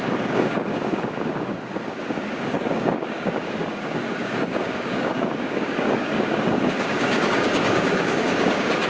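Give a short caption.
Train whistles sounding.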